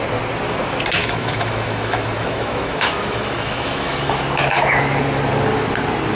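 Scattered sharp plastic clicks and taps, about five of them, as small plastic toy figurines are handled and set down inside a plastic magnetic-tile playhouse.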